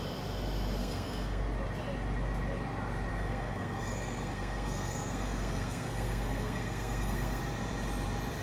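Rome Metro train running through the tunnel, heard from inside the carriage: a steady rumble of wheels on track that swells and ebbs, with a thin steady high tone and a faint whine slowly rising in pitch over it.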